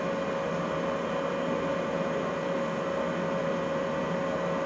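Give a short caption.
JR West 115 series electric train pulling away.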